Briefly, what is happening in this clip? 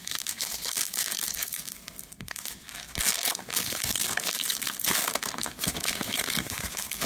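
Foil wrapper of a Donruss Optic trading-card pack being crinkled and torn open.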